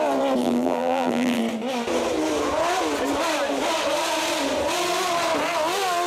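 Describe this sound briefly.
Suzuki GSX-R1000 inline-four motorcycle engine in a hillclimb car, revving high, its pitch climbing and falling again and again.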